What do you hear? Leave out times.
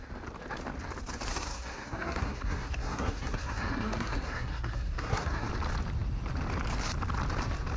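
Mountain bike descending a rough trail at speed: wind buffeting the microphone and tyres rumbling over dirt and rock, with frequent sharp clatters and knocks from the bike.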